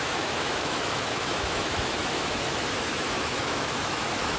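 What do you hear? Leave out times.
Steady rush of falling water from a waterfall, an even noise with no breaks, ending abruptly.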